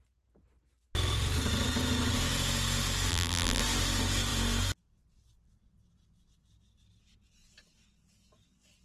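A power saw cutting through PVC drain pipe, starting abruptly a little over half a second in, running steadily for about four seconds and cutting off suddenly. Afterwards there are faint clicks and rubbing as the cut pipe and fittings are handled.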